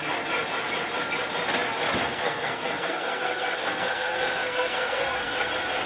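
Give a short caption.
Electric toy train running around its track, its motor giving a steady whine that wavers slightly in pitch over a light rattle of wheels on the track.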